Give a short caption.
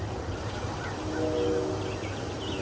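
Wild turkeys calling in a field.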